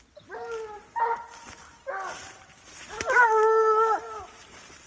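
A dog baying: four drawn-out, pitched cries, the last one the loudest and held for about a second.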